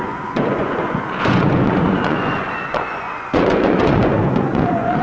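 Several sudden, loud explosion-like blasts at uneven spacing, over a siren wailing up and down in pitch.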